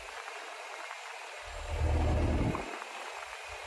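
Wind buffeting a phone's microphone: a steady hiss with irregular low rumbles, the strongest gust about two seconds in.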